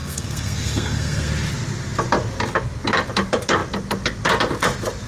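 A new transmission mount being set into place by hand on a Mazda 3, its bracket making a string of quick, uneven clicks and knocks against the metal for about three seconds. The clicks come after a couple of seconds of quieter rustling handling.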